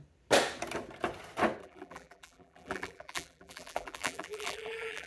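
Clear plastic wrapping and small plastic toy boxes being handled: an uneven string of sharp clicks, clacks and crinkles.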